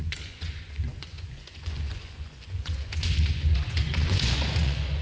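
Futsal ball being dribbled and struck on a wooden sports-hall floor: sharp taps of touches on the ball among thuds of running footsteps, echoing in the hall. The activity gets busier and louder in the second half.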